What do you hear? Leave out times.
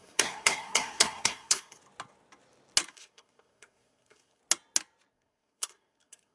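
Screwdriver and pliers clicking and clinking against the metal parts of a water pump's pressure switch.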